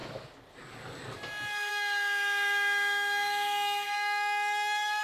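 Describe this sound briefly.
A compact trim router with a flush-trim bit runs at a steady high whine as it trims the overhanging edge of an acrylic sheet glued to plywood.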